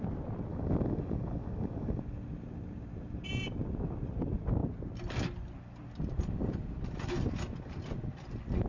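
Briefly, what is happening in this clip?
IHI 45NX mini-excavator's diesel engine running, with scattered sharp knocks.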